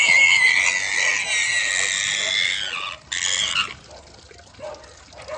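Pig squealing while being held and washed: one long high-pitched squeal lasting about three seconds, then a second, shorter squeal, with the sound dropping away after about four seconds.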